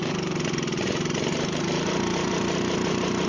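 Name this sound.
lawn mower engine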